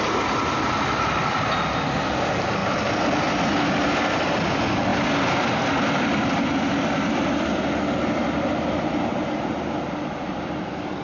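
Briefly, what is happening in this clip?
A heavy engine running steadily.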